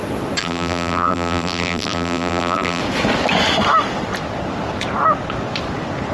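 Geese honking, a string of short calls roughly a second apart and bunched together about three and a half seconds in, with a few sharp clicks among them.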